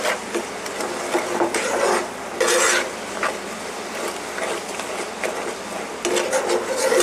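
Metal ladle stirring and scraping across a pan of sizzling, watery sauce, with a steady sizzle underneath. Two louder scrapes come about two and a half seconds in and near the end.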